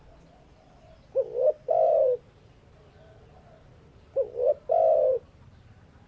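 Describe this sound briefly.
Spotted dove cooing.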